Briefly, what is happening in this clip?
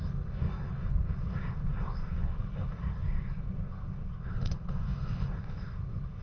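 Loud, steady low rumble on the microphone, with a few short, faint high chirps scattered through it.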